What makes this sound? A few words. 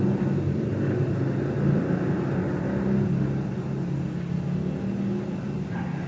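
engine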